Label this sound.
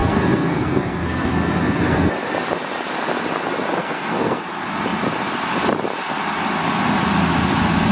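diesel engine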